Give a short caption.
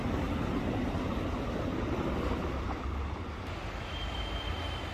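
City street traffic.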